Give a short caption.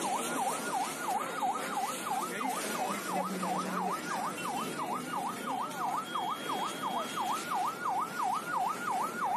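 Emergency vehicle siren on a fast yelp.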